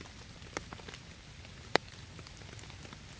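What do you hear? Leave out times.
Steady light rain falling on forest foliage, with scattered sharp clicks and pops over the top.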